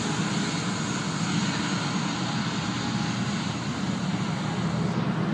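Steady rushing noise inside a vehicle's cabin, with no distinct events; the highest part of the hiss drops away near the end.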